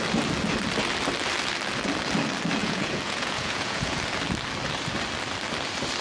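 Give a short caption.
Steady rain hissing.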